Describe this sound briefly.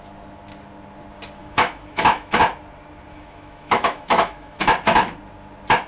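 High-voltage electrical arcing from a microwave-oven-transformer rig.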